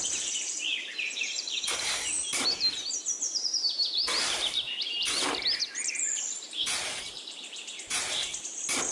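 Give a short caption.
Small songbirds chirping and singing throughout.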